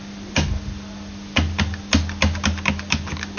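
Keys of an Amstrad NC100 notepad computer's keyboard being pressed to type numbers: a single keystroke about half a second in, a pause, then a quick run of key taps, several a second, to the end.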